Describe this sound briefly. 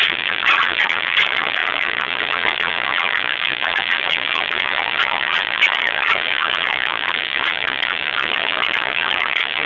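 CNC plasma torch cutting 1/8-inch steel plate.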